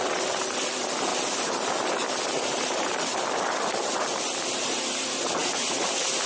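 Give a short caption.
Speedboat running fast over open water: a steady rush of wind and water spray, with the outboard motor faintly underneath and brief sharp splashes now and then.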